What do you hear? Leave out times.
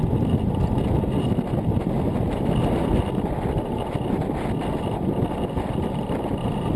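Rushing noise of a mountain bike rolling fast on asphalt: knobby tyre roar and wind buffeting the wheel-mounted camera's microphone.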